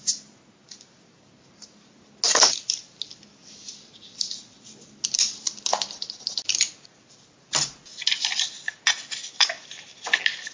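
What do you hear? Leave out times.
Glitter slime being squished and pulled by hand in a plastic mould: irregular sticky crackling and tearing sounds.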